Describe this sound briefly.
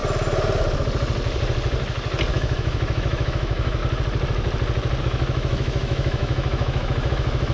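Motorcycle ridden on the road, the KTM Duke 690's single-cylinder engine running under a heavy, steady low rumble of wind on the helmet microphone.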